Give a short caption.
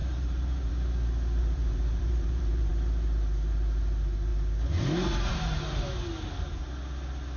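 Mercedes S55 AMG's supercharged 5.4-litre V8 (M113K) idling through its stock exhaust shortly after a cold start.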